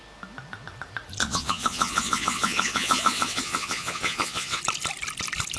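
White rum glugging out of a Bacardi bottle into a glass jar of plums. After a quiet first second or so, the pour starts in quick, regular glugs with a gurgling pitch, and it runs on steadily.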